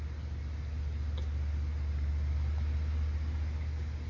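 A steady low rumble with no change in level, with a faint tick about one and a half seconds in.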